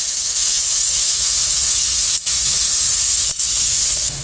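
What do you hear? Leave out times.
Onion, tomato and ginger-garlic paste frying in hot oil in a pan.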